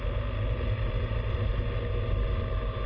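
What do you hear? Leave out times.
Motorcycle cruising at steady road speed, heard from a camera mounted by the front fender: heavy wind rumble on the microphone over engine and tyre noise, with a thin whine that drifts slowly up and down in pitch.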